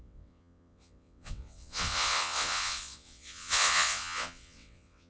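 Packaging crinkled and torn in two spells of about a second each, the second the loudest, after a light click at the start.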